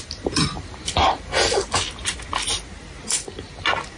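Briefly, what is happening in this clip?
Mouth noises while eating: a run of short wet lip smacks and sucks on a lemon slice.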